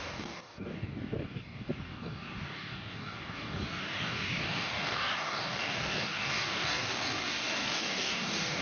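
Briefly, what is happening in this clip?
Airbus A320 jet airliners on final approach passing low overhead, one after another.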